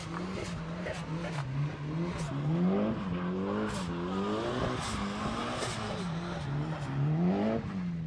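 Car engine revving up and down again and again, roughly once a second, as the car drifts in circles on snow; near the end the revs fall away.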